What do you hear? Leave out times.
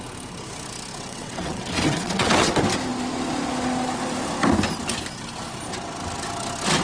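Garbage truck at work: its engine hums and drops in pitch several times.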